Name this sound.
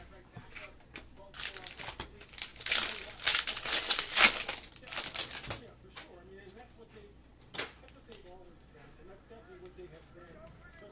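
card pack wrapper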